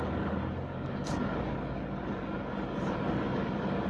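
Car engine and road noise running steadily, heard from inside the cabin while cruising, with a brief click about a second in.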